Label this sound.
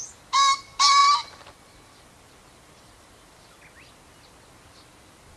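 pheasant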